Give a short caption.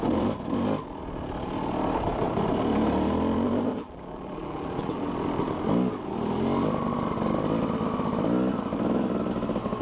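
Yamaha YZ250 two-stroke dirt bike engine running at low trail speed, the note rising and falling with the throttle.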